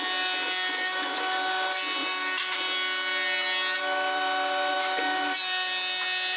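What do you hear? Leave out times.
A hollow-chisel mortiser runs with a steady motor whine while its square chisel and auger bore into pine, with a rasping cutting noise.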